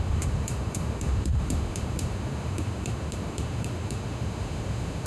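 A quick run of about a dozen small, sharp clicks, a few a second, as tarp stakes and pitching gear are handled on gravel, followed by a short rustle near the end.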